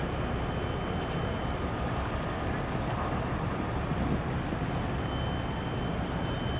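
Steady wind noise on the microphone, a low even rumble, over choppy harbour water slapping the breakwater.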